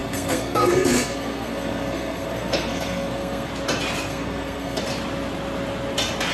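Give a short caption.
Kitchen dishes and utensils clattering.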